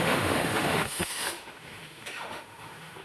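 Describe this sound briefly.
Chicken kosha sizzling in a kadai on a gas flame while a metal spatula stirs and scrapes it, with scattered clicks of the spatula on the pan.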